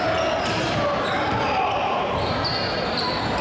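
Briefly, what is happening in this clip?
Live basketball game sound in a gymnasium: a steady din of crowd voices talking and shouting, with a basketball dribbling on the hardwood floor.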